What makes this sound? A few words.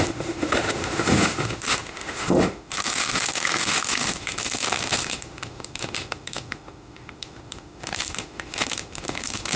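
plastic bag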